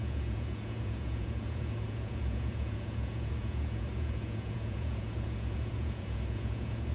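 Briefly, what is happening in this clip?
Steady low mechanical rumble.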